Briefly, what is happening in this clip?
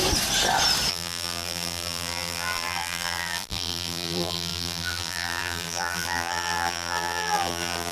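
A rooster crowing.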